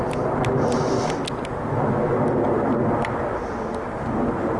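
Airbus A321 airliner passing overhead on descent: a steady broad rumble from its jet engines that swells and eases slightly, with a scattering of sharp clicks.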